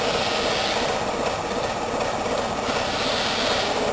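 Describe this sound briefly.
Steam locomotive moving slowly.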